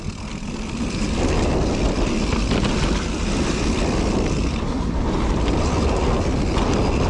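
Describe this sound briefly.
Mountain bike descending a dirt singletrack.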